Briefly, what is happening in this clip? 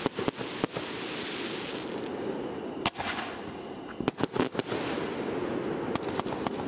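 Fireworks going off in a rapid, dense string of bangs and crackling, with a few louder bangs among them.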